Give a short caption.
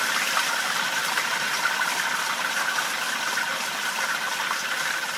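Steady rush of flowing water.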